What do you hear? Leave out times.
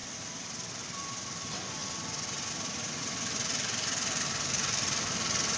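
A diesel-electric locomotive hauling passenger coaches runs past. The engine and wheel noise grows louder as it nears.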